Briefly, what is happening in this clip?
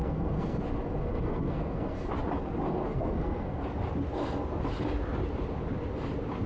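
Passenger train running at speed: a steady rumble of wheels on rail with irregular clickety-clack over the rail joints.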